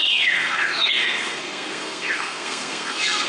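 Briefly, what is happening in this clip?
Birds calling.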